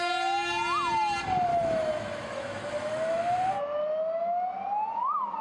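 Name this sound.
fire engine siren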